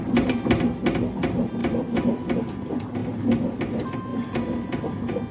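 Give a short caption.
A wooden masher churning a thick mash of boiled barley, lentils and rice in a metal pot.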